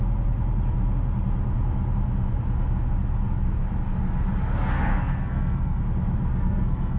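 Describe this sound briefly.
Car driving along a paved road: a steady low rumble of engine and tyre noise, with four brief whooshes swelling over it and spread through the stretch.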